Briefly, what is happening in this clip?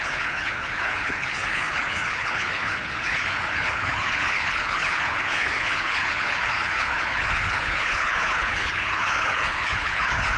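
A large flock of rooks cawing all at once, a dense unbroken chorus of harsh calls, with a few short low thumps.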